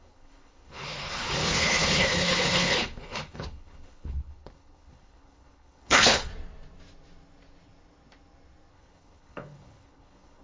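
A power drill runs in one burst of about two seconds. A few seconds later there is a single loud, sharp knock, and a fainter click near the end.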